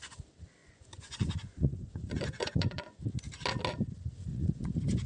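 A series of short animal calls, loudest in the second half, over the light scrapes and taps of a wooden spatula cutting an egg on a non-stick pan.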